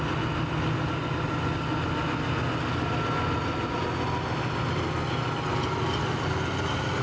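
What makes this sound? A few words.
train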